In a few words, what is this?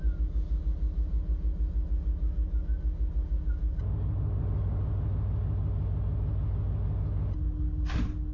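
ship engine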